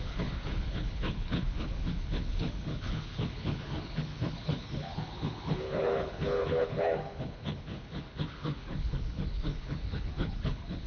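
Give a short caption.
Steam locomotive working with a rapid exhaust chuff and hissing steam.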